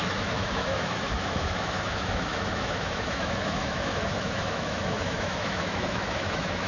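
Steady rush of flowing water from a canyon stream and waterfall.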